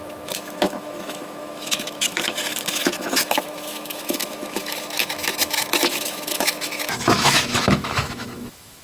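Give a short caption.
Close handling noise of light model-building work on a foam-board wing.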